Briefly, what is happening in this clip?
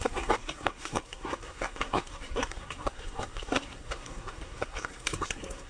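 Close-miked wet chewing of soft, fatty braised pork mesentery fat (cockscomb oil).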